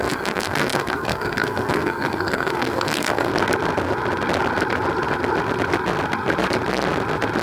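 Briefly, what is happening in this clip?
Road traffic on a busy city street, cars and vans driving past, as heard from a bicycle riding alongside. Many short sharp knocks and clicks cut through it.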